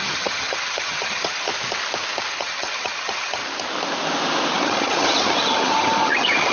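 Rain falling steadily, with a quick, even run of about sixteen sharp ticks, roughly four a second, in the first half. Near the end come a single sharper click and a few short bird chirps.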